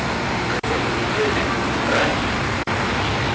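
A steady low hum and rumble under faint, indistinct voices, cutting out for an instant twice.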